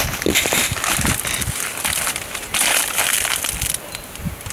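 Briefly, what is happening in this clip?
Irregular rustling and crinkling of soybean plants brushed and plucked by hand while walking through the rows, with a paper sample bag crinkling, and scattered small snaps and clicks.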